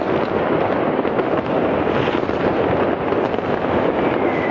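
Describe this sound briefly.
New Year's Eve fireworks and firecrackers going off all around: a dense, continuous crackling barrage of many bangs run together.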